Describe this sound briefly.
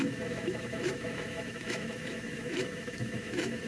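Close-miked chewing of crisp Japanese pickles (tsukemono).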